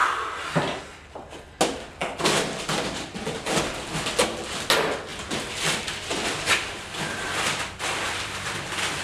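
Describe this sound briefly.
Newspaper rustling, crumpling and tearing as a newspaper-wrapped box is handled and its paper stuffing pulled out, dense crackling throughout.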